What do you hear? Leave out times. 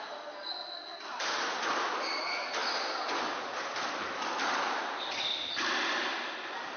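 Squash rally.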